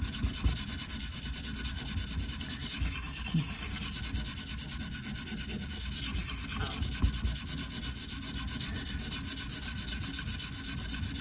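Worn 300-grit diamond stone on a KME guided sharpening rod, stroked rapidly back and forth along the edge of an AUS-10 steel knife blade: a steady, even scratching of the grit on the steel while he grinds the apex to raise a burr.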